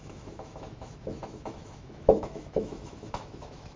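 Felt-tip marker writing on a whiteboard: faint, irregular scratching and squeaking strokes as letters are formed, with a few louder strokes past the middle.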